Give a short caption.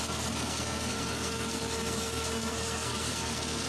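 KEFELI KF1800 hazelnut harvester running behind its tractor: a steady, unbroken machine drone with a constant high whine over the engine's low hum.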